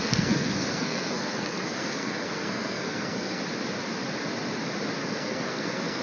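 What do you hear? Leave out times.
Hurricane wind and rain as a steady rushing noise.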